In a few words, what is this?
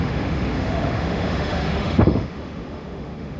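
ferry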